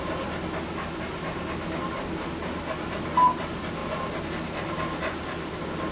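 Dog panting steadily, with one short high-pitched beep a little before the middle.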